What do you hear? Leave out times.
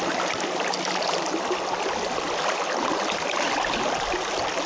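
Shallow creek water running and rushing close by, a steady wash of noise.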